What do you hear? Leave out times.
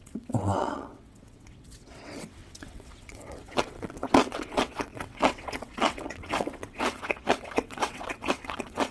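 Close-miked crunching and chewing of napa cabbage kimchi.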